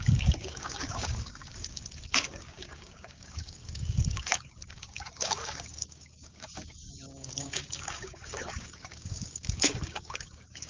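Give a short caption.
Canoe paddle strokes in calm water.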